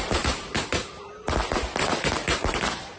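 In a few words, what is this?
firecrackers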